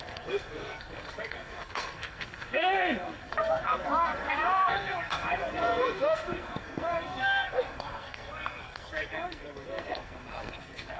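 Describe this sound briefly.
Distant voices of softball players chattering across the field.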